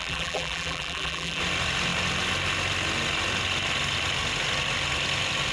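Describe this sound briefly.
Steady background hum with a hiss above it, unchanging, like a running machine.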